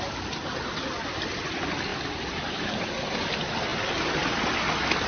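Running water, a steady even rush like a stream or small waterfall.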